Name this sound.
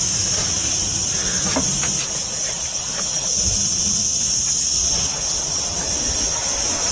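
cicada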